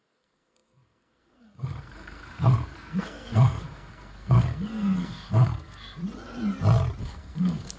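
A lion roaring in a series of low grunting calls, each rising and falling in pitch, about one a second, starting about one and a half seconds in. It is played back from a video recording.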